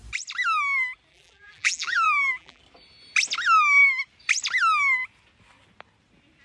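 A squeaky ball toy squeaking five times as a dog bites down on it. Each squeak is a sharp high note sliding down in pitch, roughly a second or so apart.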